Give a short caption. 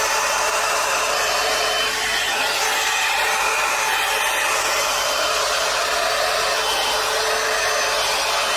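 One-step hot-air brush hair dryer running steadily, a continuous rush of air with a steady hum, on its high setting, which is loud.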